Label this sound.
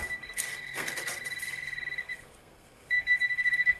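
metal detector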